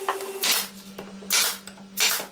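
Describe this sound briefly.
Pine boards being handled and fitted together.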